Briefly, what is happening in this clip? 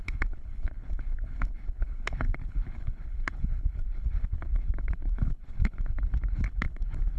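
Muffled wind buffeting and rumble on a moving action camera, with many irregular knocks and bumps as it is carried at a run over rough dirt ground.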